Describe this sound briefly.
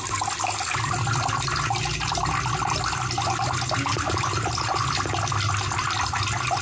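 Water pouring from a pipe into a small fish pond: a steady stream splashing onto the water surface, with small splashes and drips.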